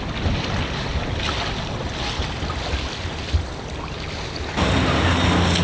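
Wind buffeting the microphone and water rushing past the hull of a sailboat under sail. Near the end it cuts suddenly to a louder steady low hum with gushing water.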